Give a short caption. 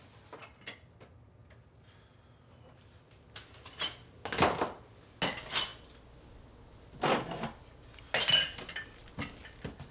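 Dishes and mugs clinking and knocking as they are handled and packed into a plastic storage tub: about eight separate clatters.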